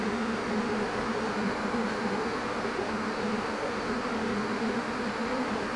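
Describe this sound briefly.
Honey bees buzzing in a steady, dense hum from an opened hive. The colony has grown angry at the disturbance.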